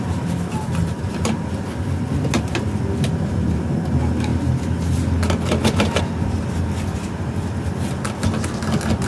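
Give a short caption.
Light clicks and rattles from a rusty Corona SCM manual typewriter's metal parts as it is brushed clean with a paintbrush, over a steady low hum.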